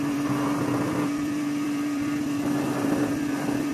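Electric pet hair clipper running with a steady hum while trimming a poodle's coat.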